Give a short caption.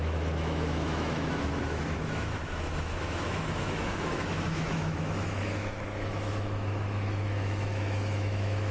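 Diesel engines of farm tractors driving past one after another on a road, a steady low drone that shifts in pitch as each one goes by.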